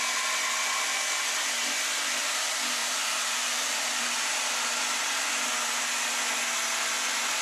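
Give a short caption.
Electric jigsaw cutting a curved hole through thick log-profile blockhouse boards, running steadily at an even, loud level.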